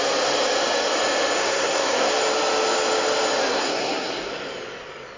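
Cuisinart electric hand mixer running at full speed, its beaters spinning in open air with a loud, steady motor whine. About three and a half seconds in it is switched off and the whine falls in pitch and fades as the motor spins down.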